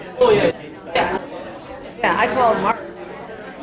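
Indistinct voices of people talking among themselves: short snatches of conversational speech with pauses between.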